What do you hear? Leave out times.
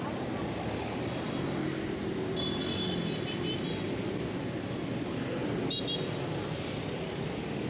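Dense motorbike and scooter traffic running steadily at close range.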